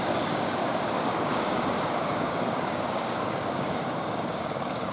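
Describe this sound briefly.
Steady rush of surf.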